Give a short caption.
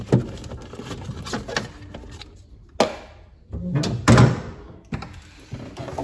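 Rummaging at an open refrigerator: scattered clicks, knocks and rustling as items and the door are handled.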